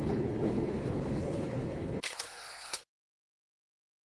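Steady rumble of kart engines in an indoor karting hall, then about two seconds in a phone camera's shutter sound, after which the sound cuts off to dead silence.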